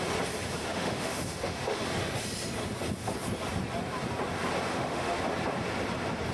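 KiHa 48 diesel railcar running along the track, heard from inside its open-sided trolley car: a steady, loud rumble of wheels and engine mixed with rushing air, with a few clacks as the wheels cross rail joints.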